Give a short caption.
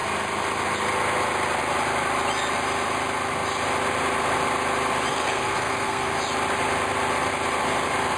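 Spindle motor of a hobby CNC milling machine running steadily at speed while its small cutter drills and mills into a cast-iron workpiece.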